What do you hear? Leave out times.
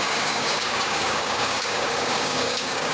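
Bandit hand-fed wood chipper running, its engine and cutter giving a loud, steady noise.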